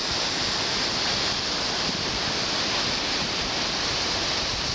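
Steady wash of surf breaking on a rocky shoreline, with wind blowing across the microphone in uneven gusts.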